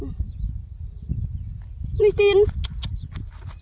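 Steady low rumble of wind buffeting the microphone, with a few light clicks in the second half.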